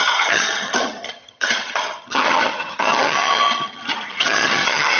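Stainless steel bowls, pots and tumblers clanking and ringing against one another as freshly washed dishes are handled and stacked, in a quick run of metal knocks with brief pauses.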